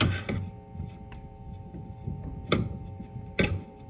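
Metal spoon clinking and scraping against a glass bowl while stirring melted chocolate and oil, in irregular light ticks with two sharper clinks in the second half.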